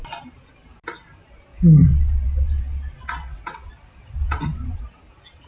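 Computer mouse clicks, about five, irregularly spaced, with one short low thump about one and a half seconds in.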